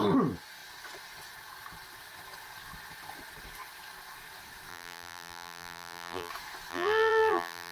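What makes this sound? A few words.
cough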